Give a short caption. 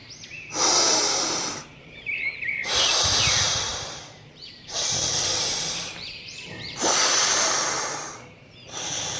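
A man doing alternate-nostril breathing, one nostril held shut with his fingers, forcing six loud breaths in and out through his nose.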